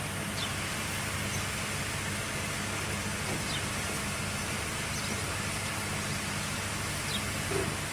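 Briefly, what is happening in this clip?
Steady low mechanical drone with a few light clicks and taps scattered through it.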